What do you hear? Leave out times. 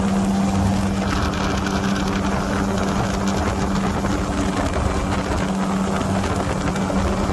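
Engine and propeller of a light aircraft heard on board in flight: a steady drone at a constant pitch over a rushing noise.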